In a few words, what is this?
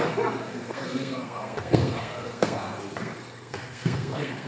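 pool noodle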